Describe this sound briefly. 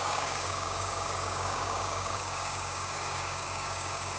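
Airbrush spraying Tamiya acrylic paint.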